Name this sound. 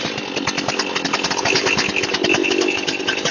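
chainsaw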